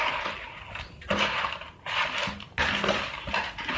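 A spoon stirring and tossing oiled, spice-coated raw mango pieces in a plastic bowl: a series of wet scraping strokes, with a couple of sharp knocks in the second half.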